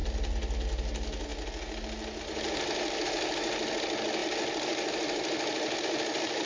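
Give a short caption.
Necchi Millepunti domestic electric sewing machine stitching piping cord into a fabric strip, running in stretches of changing speed.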